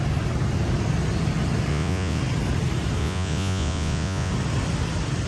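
Dense scooter and motorbike traffic passing on a city street: a steady, unbroken mix of small engines and road noise.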